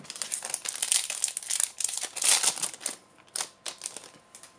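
Foil wrapper of a Yu-Gi-Oh booster pack crinkling and rustling as it is opened, for about three seconds, followed by a few short clicks as the cards are handled.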